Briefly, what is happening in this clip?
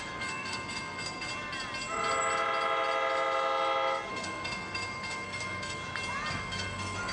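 Grade-crossing bell ringing steadily while a Coaster push-pull commuter train, led by an F40PH diesel locomotive, approaches and sounds its horn.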